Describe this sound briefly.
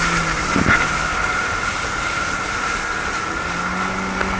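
Personal watercraft (jet ski) engine running steadily under way, with the hiss of spray and rushing water.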